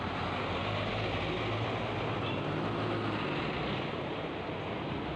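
Road traffic noise: a motor vehicle going past, its rushing noise swelling to its loudest about two and a half seconds in and then easing off, over a low engine hum.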